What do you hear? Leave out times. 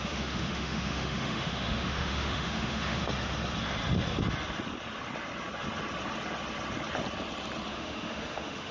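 GMC C5500's 6.6L Duramax diesel running steadily at idle while the truck's hydraulics work the Altec bucket boom.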